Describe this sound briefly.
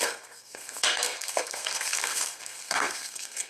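Clear plastic shrink-wrap crinkling and tearing as a sealed box of trading cards is unwrapped and opened. Irregular rustles of paper and cardboard and short knocks from the box being handled come in and out.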